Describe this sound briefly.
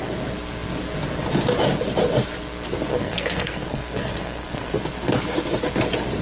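A sealed cardboard trading-card box is handled and its seal worked open. Scattered faint scratches, clicks and taps.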